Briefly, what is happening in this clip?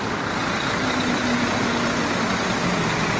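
Coach bus diesel engines idling close by, a steady drone.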